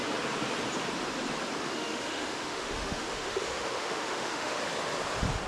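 Steady, even rush of water from a stream spilling over the edge of a waterfall.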